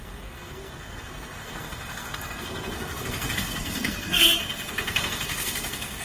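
Steady low rumble of vehicle engines and street traffic, with one short, sharp sound about four seconds in.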